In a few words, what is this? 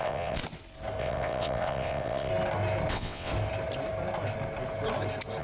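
revolver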